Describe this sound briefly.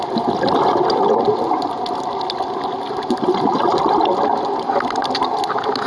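Scuba regulator breathing heard underwater.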